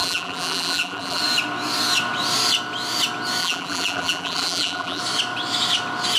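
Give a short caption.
Peregrine falcon nestling calling over and over as it is handled for banding.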